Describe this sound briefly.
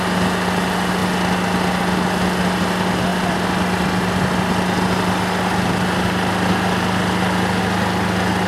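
Heavy truck engine running steadily at low revs.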